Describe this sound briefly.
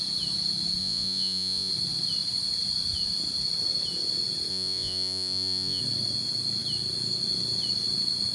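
Steady high-pitched drone of insects.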